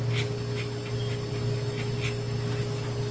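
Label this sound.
hum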